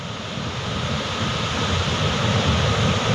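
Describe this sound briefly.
Water rushing in white rapids over boulders at a waterfall: a steady, even rush.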